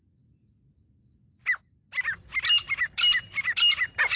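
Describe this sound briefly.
Grey francolin calling.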